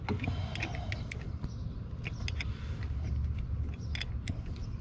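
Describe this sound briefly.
Small 7/16 wrench clicking and scraping against the bolt of a corroded battery cable terminal clamp: irregular sharp metallic clicks and ticks, as a poor battery connection that kept the van from starting is tightened. A steady low hum runs underneath.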